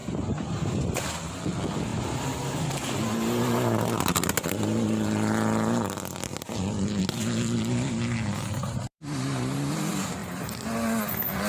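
Rally car engines at full throttle on a gravel stage, the pitch climbing and dropping again and again as they accelerate and shift gears. The sound cuts out for a moment about eight and a half seconds in, then another car is heard revving.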